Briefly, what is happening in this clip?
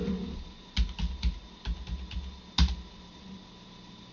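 Typing on a computer keyboard.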